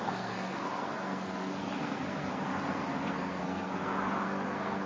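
Distant jet roar of an Airbus Beluga's twin turbofan engines passing high overhead: a steady, broad rushing sound that swells slightly twice, with a steady low hum beneath it.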